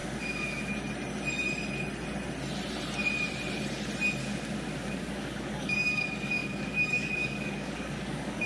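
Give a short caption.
Pet biscuit making machine running.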